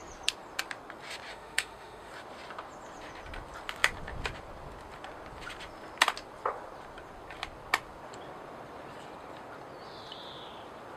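Scissors snipping through birch bark: a series of sharp, irregular snips. Faint bird chirps in the background, with one short falling call near the end.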